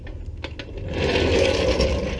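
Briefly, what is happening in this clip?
Clanks, knocks and scraping from handling steel wheels and hand tools while mounting wheels on a car.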